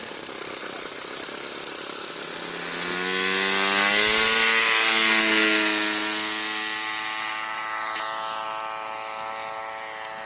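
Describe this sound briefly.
The engine of a radio-controlled scale warbird model running at high power on its takeoff.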